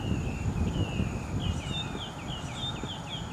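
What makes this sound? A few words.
outdoor ambience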